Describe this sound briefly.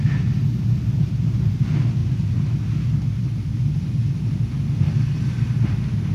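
A low, steady rumble with faint hiss above it: background room noise with no speech or singing.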